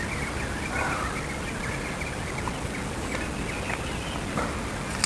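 Outdoor ambience: a steady hiss with scattered faint, short high chirps and a single sharp click about four and a half seconds in.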